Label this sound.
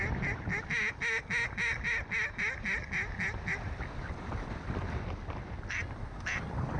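duck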